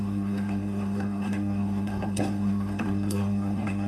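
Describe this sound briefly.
Midea front-loading washing machine tumbling a load of clothes in the wash cycle: the drum motor gives a steady low hum, with a few short light clicks.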